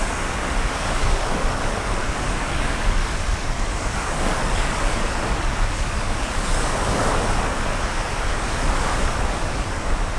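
Small waves washing up onto a sandy beach: a steady hiss of surf that swells now and then as each wash comes in.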